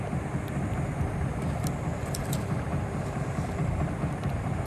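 Steady low outdoor rumble with a few faint clicks about one and a half to two seconds in.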